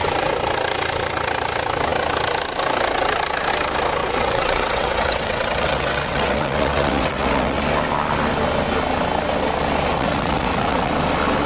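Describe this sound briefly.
Police helicopter landing, its rotor and engine running loudly and steadily as it descends, hovers low and settles onto the ground.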